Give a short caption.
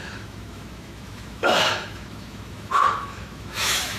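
A man's forceful breathing while he presses a heavy kettlebell overhead.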